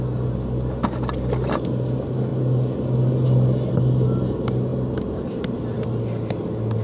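A steady low hum, with a few faint clicks and one sharp knock about four seconds in.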